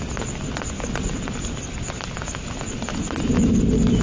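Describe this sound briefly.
Scattered raindrops and drips tapping irregularly on a tarp shelter and the surrounding leaves, with a few low thumps.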